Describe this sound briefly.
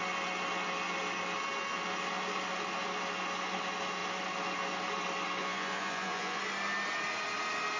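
KitchenAid stand mixer running empty with no load, its motor and gearbox giving a steady multi-tone whine at high speed.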